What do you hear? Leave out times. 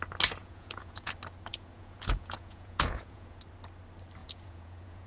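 Scattered light clicks and knocks of small craft items being handled on a tabletop, irregular.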